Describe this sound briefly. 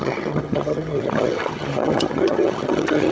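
Indistinct voices of people talking.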